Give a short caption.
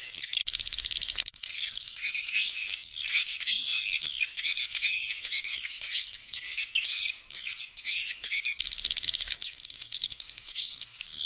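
Chorus of swiftlets twittering: many high chirps overlapping without a break, with scattered sharp clicks among them.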